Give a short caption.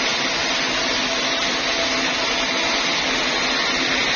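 Band sawmill blade running steadily as it rips lengthwise through a teak beam: a constant hiss-like cutting noise.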